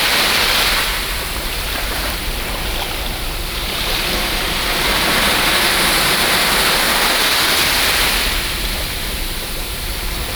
next to Small fishing port, Sound of the waves, At the beach